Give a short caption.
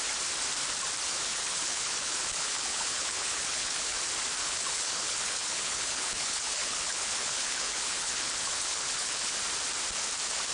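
Steady rain, an even, unchanging hiss with no thunder or other events standing out.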